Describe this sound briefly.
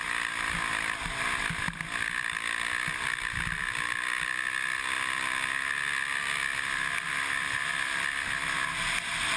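Can-Am DS450X MX quad's single-cylinder four-stroke engine running hard at speed, its pitch rising and falling as the rider works the throttle.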